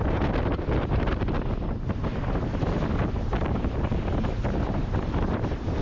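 Wind buffeting the microphone of a small boat running across the water: a loud, steady rush with ragged gusts throughout.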